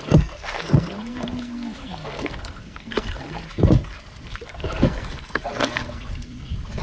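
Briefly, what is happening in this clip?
Water sloshing and swishing around legs as people wade through a shallow river, with a few sudden sharp sounds scattered through it.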